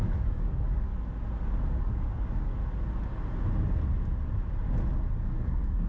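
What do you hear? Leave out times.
Car driving along a highway: a steady low rumble of road and engine noise that holds even throughout.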